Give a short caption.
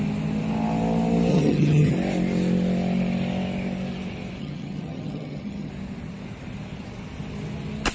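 Road traffic running close by.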